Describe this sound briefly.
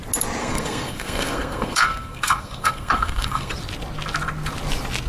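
Hand ratchet wrench with a socket turning a bolt on a steel motorcycle jack: short runs of pawl clicks.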